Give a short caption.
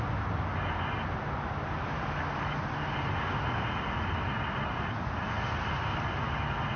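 Steady road traffic noise with a low engine hum. A faint high ringing tone comes and goes several times.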